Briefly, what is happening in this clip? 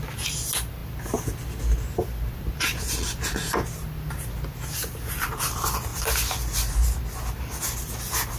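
Sheets of paper label stickers being handled: rustling and sliding against each other.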